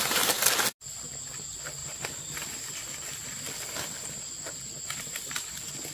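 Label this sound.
palm leaves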